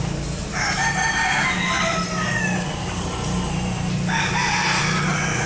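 A rooster crowing twice, a longer crow about half a second in and a shorter one near the end.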